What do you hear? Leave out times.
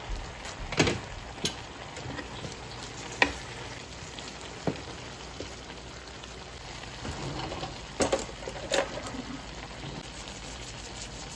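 Vegetables and ground meat simmering in a square copper-coloured pan: a steady bubbling hiss. Now and then a sharp clink or knock of the glass lid and a wooden spatula against the pan.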